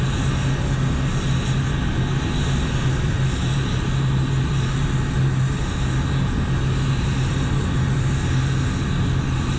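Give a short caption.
Steady noise of a paint spray booth's ventilation with a low hum, and the hiss of a gravity-feed compressed-air spray gun spraying base coat.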